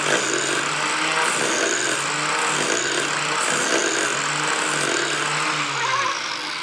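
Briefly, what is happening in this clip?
Electric power tool working wood, running with a faint even pulsing.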